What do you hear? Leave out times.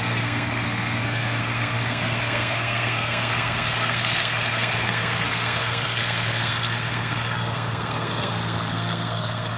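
Old New Holland combine harvester running steadily while it cuts rice: a constant low engine hum under the broad noise of the machinery.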